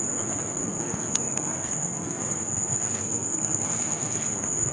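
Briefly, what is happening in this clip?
Crickets trilling steadily in one continuous high-pitched note, over faint background noise.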